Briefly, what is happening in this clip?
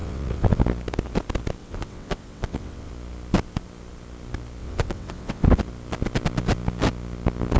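Racing quadcopter with Emax RS2205 2500 kV motors in flight, heard through its onboard camera's microphone.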